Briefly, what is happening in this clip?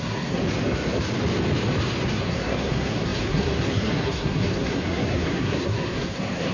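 Freight train's tank cars rolling past close by: steady noise of steel wheels on rail with clickety-clack over the joints and thin high wheel squeal that comes and goes.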